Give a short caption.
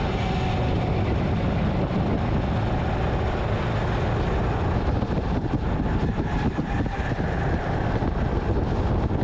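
Onboard sound of a Sodi hire go-kart's engine running at speed around a circuit, its note rising and falling with the throttle through the corners.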